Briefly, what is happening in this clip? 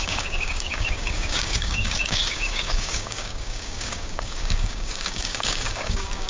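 Irregular crackling and snapping of dry twigs and forest litter as hands cut fern fiddleheads and fireweed shoots close to the ground with a small neck knife, with an insect buzzing close by.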